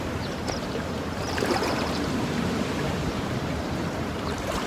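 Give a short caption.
Small waves lapping against a rocky shore, a steady wash of water noise.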